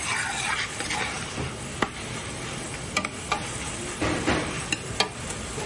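Minced meat sizzling as it browns in a large stainless steel pot, stirred with a ladle that scrapes through it and knocks sharply against the pot several times.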